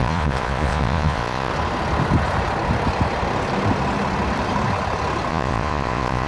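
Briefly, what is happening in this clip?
Penny board's small plastic wheels rolling over pavement: a steady, unbroken low rumble.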